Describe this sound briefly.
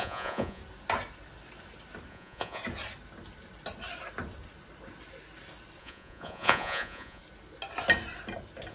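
Metal spoon stirring and scraping shrimp frying in a curry mixture in a pan, with scattered clinks against the pan over a light sizzle.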